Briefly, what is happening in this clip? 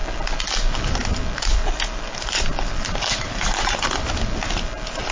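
Hands tearing open and crinkling a plastic trading-card pack wrapper.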